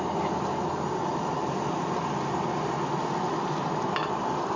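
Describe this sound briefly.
A handheld gas torch burning with a loud, steady rushing hiss as it heats a steel knife blade red-hot for hardening.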